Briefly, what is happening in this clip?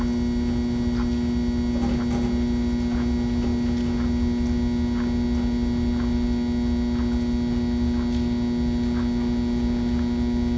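Steady electrical mains hum, with faint, evenly spaced soft ticks under it.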